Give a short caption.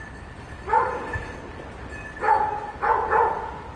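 Hunting dog barking repeatedly while working game in cover.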